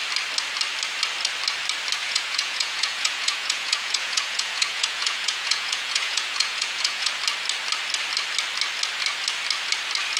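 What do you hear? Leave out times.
Mechanical wind-up kitchen timer ticking as it runs down: a fast, even train of faint, light clicks from its clockwork escapement.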